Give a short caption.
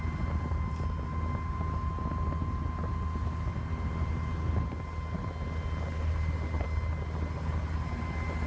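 Boat engine running steadily, a constant low drone with a thin whine above it and some wind noise on the microphone.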